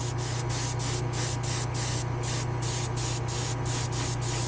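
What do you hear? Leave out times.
Airbrush spraying paint: a steady hiss of compressed air and atomised paint over a constant low hum.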